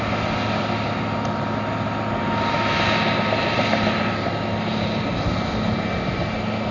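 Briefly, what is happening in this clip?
Combine harvester's diesel engine running steadily as the machine drives through a flooded field, a constant low drone with a noisy mechanical rush over it.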